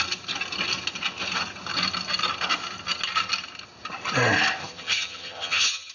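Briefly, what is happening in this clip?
Flat steel recoil-starter spring of a Honda HRA214 being wound by hand into its plastic rewind housing: irregular metallic clinks, scrapes and rattles as the spring strip rubs and taps against the housing.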